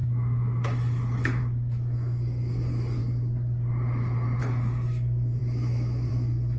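A steady low hum, with a few faint clicks: two about half a second in and one near the middle.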